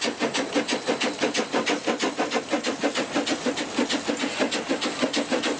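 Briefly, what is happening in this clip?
Steam locomotive Bello working.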